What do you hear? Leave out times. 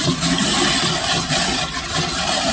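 Hand-cranked rotary drum grater shredding a carrot through its coarse drum: a continuous scraping as the handle turns.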